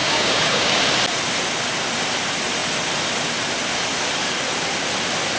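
Steady rushing noise spread evenly from deep to very high, dropping slightly in level about a second in.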